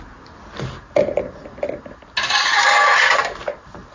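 Foil-wrapped chocolate eggs being handled and set down on a table: a few light knocks, then about a second and a half of crinkling foil.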